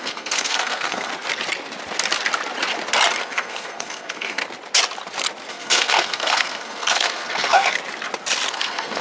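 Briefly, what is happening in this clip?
Thin first ice breaking, cracking and crunching against the hull of an inflatable kayak and its paddle as the kayak is pushed through the ice sheet: a dense, irregular run of sharp crackles and snaps.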